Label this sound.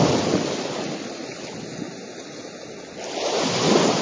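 ocean waves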